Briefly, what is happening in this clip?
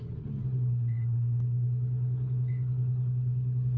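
Infiniti Q50's engine being started.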